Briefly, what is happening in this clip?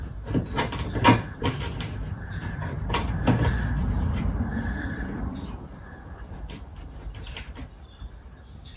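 Irregular clicks, knocks and rustles of hands and a tool working a Citroen Ami's headlamp adjusting screw from under the front wheel arch, with short high chirps recurring.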